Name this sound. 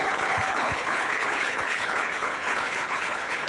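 applause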